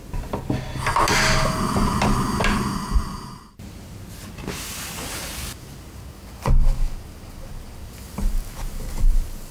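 Kitchen handling clatter: a sharp clank with a brief ring about a second in, among smaller knocks, then soft knocks near the end as mini pizzas are set into a frying pan by hand.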